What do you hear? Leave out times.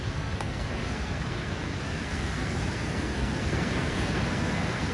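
Wind buffeting the microphone: a steady low rumble that keeps rising and falling in strength, over a fainter even rush.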